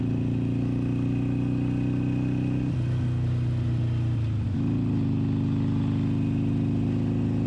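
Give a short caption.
Harley-Davidson Iron 883's air-cooled V-twin running under way.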